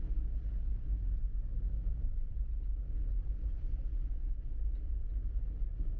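Steady low rumble of a car driving on a wet, flooded road, heard from inside the cabin.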